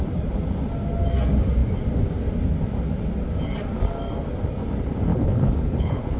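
Steady low rumble of ship noise on an open deck, engine rumble mixed with wind buffeting, with a few faint short squeaks.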